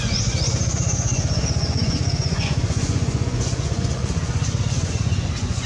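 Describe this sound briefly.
Steady low engine drone with a fast, even pulse, like a small motor running.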